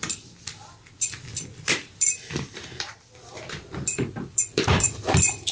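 Irregular sharp clicks and taps of tarot cards and a cardboard deck box being handled on a table, busiest near the end.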